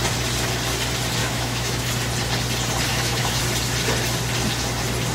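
Chef's knife rocking through fresh dill on a wooden cutting board, a quiet light tapping and pattering, over a steady hiss and a low mains hum.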